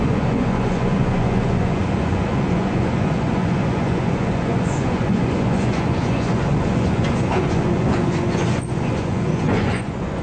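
A MAN NL273 Lion's City city bus heard from inside the passenger cabin while driving: a steady engine hum and road noise, with light rattles and clicks in the second half.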